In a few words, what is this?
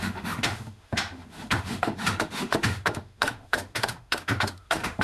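adze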